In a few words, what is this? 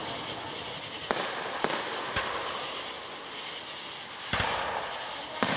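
fireworks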